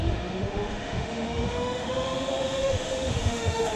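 Zipline trolley pulleys running along the cable: a whine that rises in pitch over the first few seconds and falls away near the end, over a steady rushing noise.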